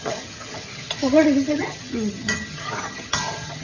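A metal spoon stirring and scraping a thick mango-coconut laddoo mixture in a black kadai over a gas flame, the mixture sizzling in the pan, with a few sharp clicks of the spoon against the pan in the second half.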